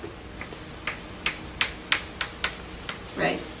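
A quick run of about six sharp taps, roughly three a second, lasting a second and a half.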